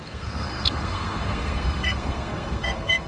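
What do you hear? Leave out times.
Humminbird Helix 7 G4 fish finder keypad beeping as its buttons are pressed.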